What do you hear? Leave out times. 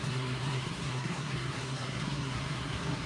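Homemade magnet-motor test rig running: its DC motors and flywheels give a steady motor hum and mechanical whir.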